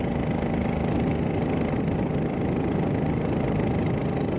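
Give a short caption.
A boat's engine running steadily at an even pitch, heard from on board.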